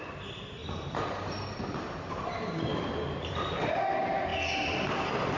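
Badminton doubles rally: sharp racket strikes on the shuttlecock a second or more apart, with sneakers squeaking on the court floor, echoing in a large hall.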